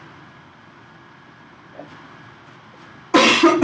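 A person coughing, two harsh coughs in quick succession near the end, after a few seconds of quiet room tone.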